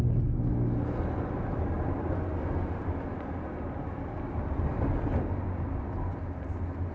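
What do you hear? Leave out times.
BMW E36 drift car heard from inside the cabin while driving.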